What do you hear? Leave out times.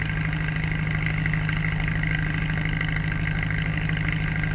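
Boat engine running steadily at idle: an even, unbroken drone.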